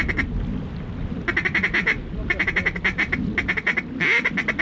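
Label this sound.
duck call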